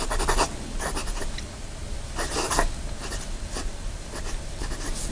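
Steel No. 6 calligraphy nib of a fountain pen faintly scratching across Clairefontaine 90 gsm paper in a run of short pen strokes, writing a word in cursive.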